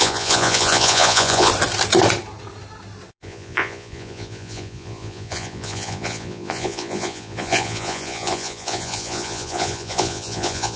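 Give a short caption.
Wire whisk beating granulated sugar into mashed banana in a stainless steel bowl: a fast, busy rattle and scrape of the wires against the metal.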